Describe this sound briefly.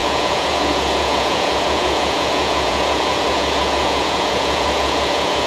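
KiHa 40-series diesel railcars standing with their engines idling: a steady rumble with a low, pulsing throb underneath.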